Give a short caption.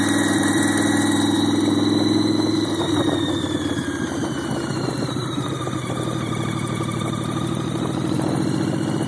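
2005 Big Dog Ridgeback motorcycle's V-twin engine running under way.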